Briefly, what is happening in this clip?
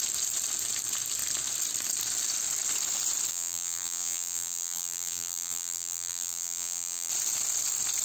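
Green bean patties in egg batter sizzling in hot oil in a frying pan.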